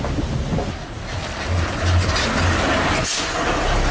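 Rumbling, rattling noise of a heavy motor vehicle, with a few low thuds near the middle. It dips briefly about three seconds in and returns as a steadier low rumble.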